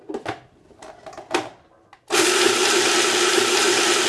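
A few clicks as the food processor's lid and pusher are fitted, then about two seconds in the food processor starts and runs steadily, grinding toasted cashews and seeds into a meal.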